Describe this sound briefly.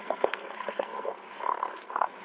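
Water lapping and gurgling against the hull of a small fishing boat on the sea, a steady wash broken by short irregular slaps and gurgles.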